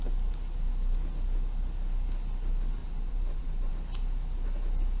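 Pen writing on a paper worksheet: light scratching strokes and small taps as numbers are written, over a steady low hum.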